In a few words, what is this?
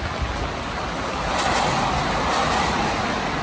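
rain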